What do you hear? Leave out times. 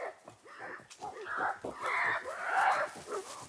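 Gorilla grunting.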